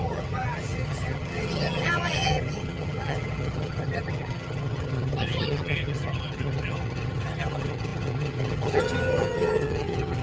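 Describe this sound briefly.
Engine of an open side-by-side utility vehicle running with a steady low hum.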